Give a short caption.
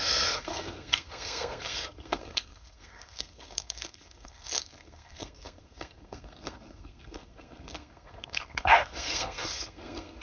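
A person biting and chewing fried chicken and raw lettuce.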